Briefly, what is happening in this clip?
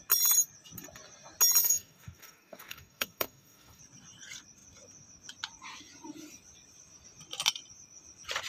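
Small metal objects being handled, clinking and rattling.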